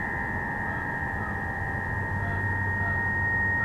Wind harp test in bunker on Hawk Hill, Headlands CA
testing a wind harp arrangement in the long bunker under Hawk Hill. The view from here is great!
United States of America